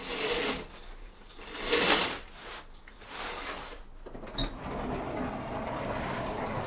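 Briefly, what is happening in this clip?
A lever door handle is turned, its latch clicking, with a soft knock as the door moves. Three swells of rustling follow.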